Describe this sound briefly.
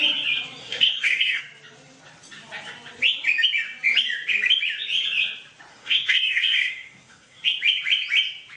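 Red-whiskered bulbuls singing.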